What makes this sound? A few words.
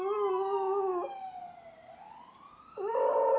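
dog howl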